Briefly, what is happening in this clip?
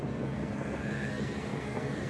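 Toy remote-control car's motor whining in repeated spells, its pitch rising and falling with each burst of throttle, over a steady hum and hiss.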